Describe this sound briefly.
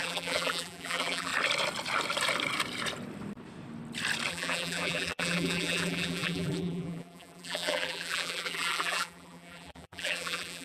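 Fine white sand poured in streams into a plastic tub of water.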